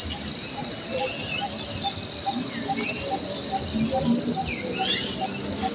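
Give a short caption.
Insects shrilling in a steady high continuous chorus, with scattered short bird chirps.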